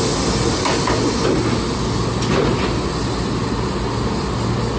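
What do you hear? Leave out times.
Keihan 6000-series electric train standing at the platform, its equipment giving a steady low hum.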